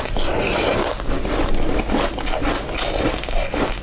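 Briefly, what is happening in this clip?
Dry, crispy ice being bitten and chewed close to a lapel microphone: a dense, irregular run of crunches and crackles.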